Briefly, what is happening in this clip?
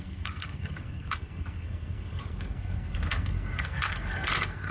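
Scattered clicks and clinks as fish are worked free of a cast net on a boat's floor.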